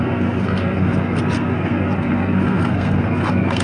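A few light plastic clicks and taps from a phone holder and tripod stand being handled and adjusted, over a steady low hum.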